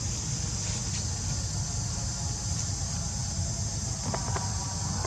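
Steady, high-pitched insect chorus with a low rumble underneath and a few faint clicks about four seconds in.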